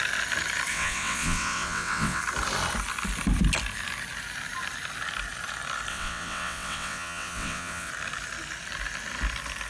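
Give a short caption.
Zuru Micro Boat toy's tiny battery motor buzzing with a steady rattle as it drives its propeller through the water.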